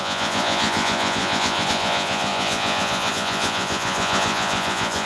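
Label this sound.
diesel engine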